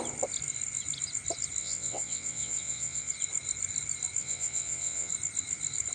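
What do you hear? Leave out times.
A broody hen clucking in short, scattered notes while her chicks peep, over a steady, fast-pulsing chorus of night insects such as crickets.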